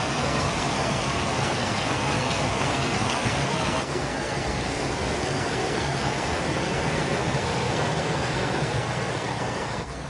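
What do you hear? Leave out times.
Rushing water of a small mountain stream tumbling over rocks.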